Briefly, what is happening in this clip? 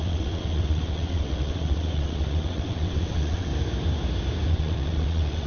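Diesel engine of an Alsthom diesel-electric locomotive running with a steady low drone while it hauls a passenger train slowly into the platform.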